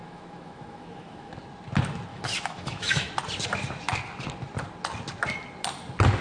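Table tennis rally: the ball clicking sharply off the rackets and the table at an irregular pace, with a few short shoe squeaks on the court floor. It starts about one and a half seconds in, after quiet hall tone, and has one louder knock near the end.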